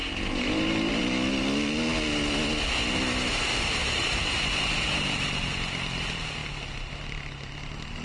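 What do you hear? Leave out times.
Dirt bike engine heard close up from a helmet-mounted camera while riding.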